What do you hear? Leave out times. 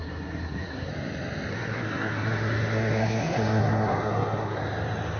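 A vehicle passing.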